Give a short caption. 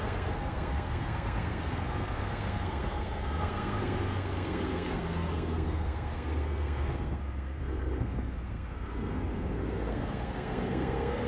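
Motorcycle engine running while riding, over a steady rush of noise.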